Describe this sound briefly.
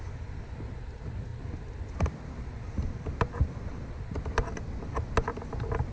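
Wind buffeting the camera microphone in an uneven low rumble, with a few scattered sharp clicks and knocks.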